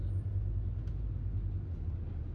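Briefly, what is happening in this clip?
Inside a Scania articulated city bus on the move: a steady low engine and road rumble.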